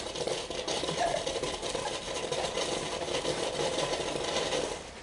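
Small tank novelty firework going off upside down in a metal pan, a steady rattling fizz that dies away about four and a half seconds in.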